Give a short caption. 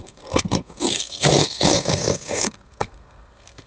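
Cardboard box being opened by hand.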